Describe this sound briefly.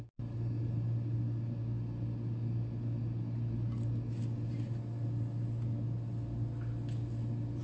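Wooden spatula scraping and clicking against a metal pan while gram flour is stirred and roasted in oil.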